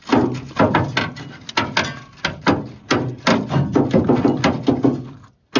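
Rapid, irregular loud thunks of a netted chub thrashing against the hull of an aluminium canoe, several knocks a second, with a brief pause near the end.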